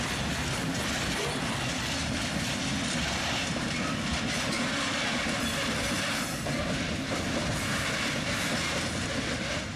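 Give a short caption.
Freight train of covered hopper wagons rolling past, its wheels running steadily on the rails.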